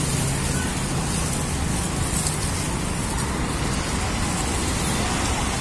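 Steady outdoor background noise: an even low rumble with hiss above it, holding one level throughout with no distinct events.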